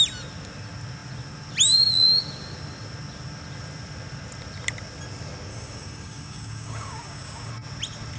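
A handler's whistle commands to a herding dog working cattle. There is a short falling whistle, then a longer, louder one that sweeps up and holds. Fainter short chirps follow later.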